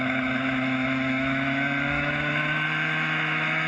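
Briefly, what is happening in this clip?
Yamaha YZ85 two-stroke single-cylinder engine in a Honda RS125 race bike, heard onboard at speed. Its note rises and falls repeatedly as it accelerates and backs off for corners, with a few sudden drops in pitch at gear changes.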